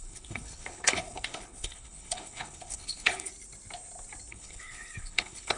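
Keys jingling and a padlock clicking and rattling against the metal latch of a wire-mesh enclosure door as it is being unlocked: a run of small, irregular metal clicks.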